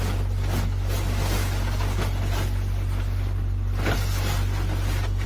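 Rustling of a Tyvek disposable coverall being stepped into and pulled up, in irregular swishes, over a steady low hum.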